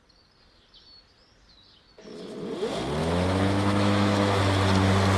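Stiga Twinclip 950 cordless battery lawnmower's electric motor and blade spinning up about two and a half seconds in: a hum that rises in pitch for about a second, then runs steadily at full speed. Before that, only quiet outdoor background.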